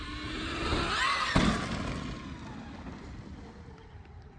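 A rising whoosh with a whine that swells, peaks in a single sharp hit about one and a half seconds in, then fades away.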